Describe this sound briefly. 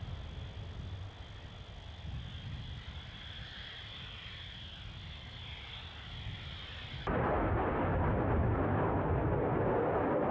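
Military jet engine noise.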